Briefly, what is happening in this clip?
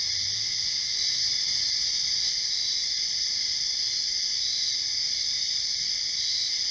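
Steady, high-pitched chorus of night insects such as crickets.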